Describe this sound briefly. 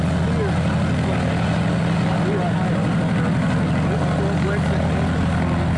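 The four Wright R-3350 radial engines of a Boeing B-29 Superfortress running at low power as it taxis past, a loud, steady, deep engine sound with propeller beat.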